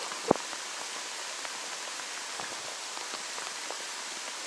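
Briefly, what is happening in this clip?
Steady rain hiss with irregular sharp ticks of single drops striking nearby, most of them in the first two-thirds.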